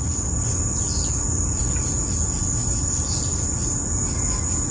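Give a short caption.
Insects, likely crickets, trilling as one continuous high-pitched note, over a faint low outdoor rumble.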